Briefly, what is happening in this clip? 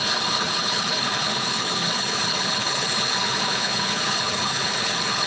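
Handheld gas torch flame hissing steadily while it heats a copper refrigerant tube at a refrigerator compressor for brazing.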